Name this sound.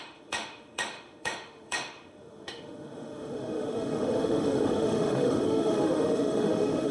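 hammer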